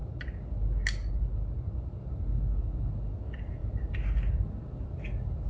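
A few light plastic clicks and rubs as jumper wires are handled and pushed into an Arduino Uno's pin header and a breadboard, the sharpest about a second in. A steady low hum runs underneath.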